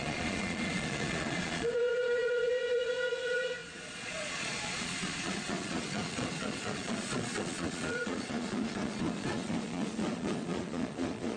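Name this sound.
steam locomotive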